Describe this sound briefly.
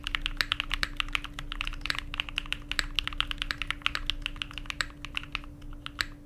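Roze65 mechanical keyboard with stock Bsun/Yok X switches in an aluminium plate, plate and case foam fitted, being typed on quickly: a dense run of key clacks in bursts, broken by brief pauses.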